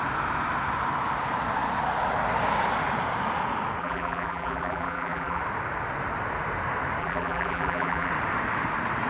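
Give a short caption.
Vehicle noise.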